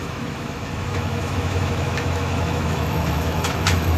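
A fan running with a steady low hum and hiss, and a couple of faint clicks near the end.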